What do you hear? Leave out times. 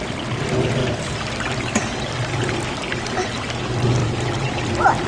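Water running and trickling in a shallow rock-lined garden pond.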